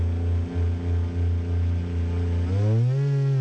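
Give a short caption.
Radio-controlled boat's motor running steadily from on board the boat.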